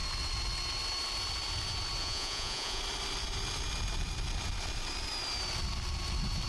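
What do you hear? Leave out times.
A drill running at a steady high speed drives a 3D-printed lobe pump, giving a steady motor whine while the pump sprays a jet of water from its outlet hose.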